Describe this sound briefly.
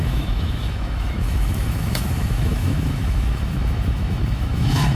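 Steady rumble of road traffic with a vehicle horn honking.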